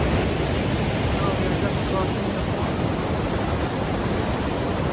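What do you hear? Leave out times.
Rushing white water of Huka Falls, the Waikato River forced through a narrow rock channel, heard as a loud, steady wash of noise.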